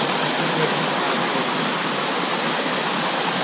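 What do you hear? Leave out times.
Steady rush of a small trout stream pouring over a rock ledge in a low cascade, running high and muddy after a thunderstorm.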